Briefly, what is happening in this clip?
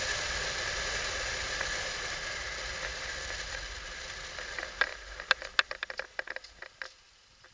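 Riding noise of a motorcycle picked up by a camera mounted on the bike.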